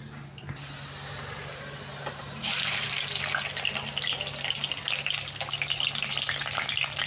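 A piece of turmeric-and-salt-marinated fish frying in hot oil in a kadai: a dense sizzle full of crackling pops that starts abruptly about two and a half seconds in, after a faint hiss.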